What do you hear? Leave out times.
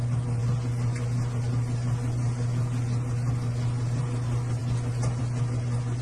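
Washing machine running with a steady low hum.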